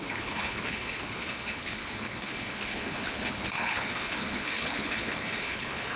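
Motorized LEGO 9467 Ghost Train running on plastic LEGO track: its Power Functions train motor and wheels make a steady, faint whir, with one sharp click a little under three and a half seconds in.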